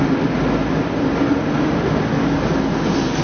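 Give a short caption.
A train running past on the rails: a steady roar, with the wheels clicking over rail joints.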